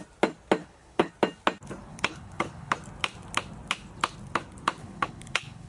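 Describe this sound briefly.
Cleaver chopping cooked fish on a thick round wooden chopping block.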